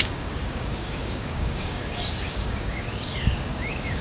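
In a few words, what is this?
bow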